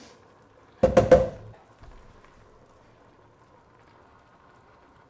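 Canned tomatoes and pasta sauce being tipped into a stainless steel pot of browned mince, with a loud clatter lasting about half a second about half a second in. Faint sizzling underneath.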